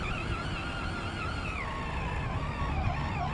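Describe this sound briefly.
Electric motor and gear drive of an RC4WD Bully 2 rock crawler whining as it is driven over a rocky trail.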